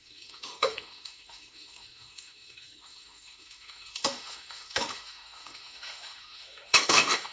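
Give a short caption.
Wooden spoon stirring sauce-coated ziti in a pan: wet squelching and scraping of the pasta, with a few sharp knocks of the spoon against the pan.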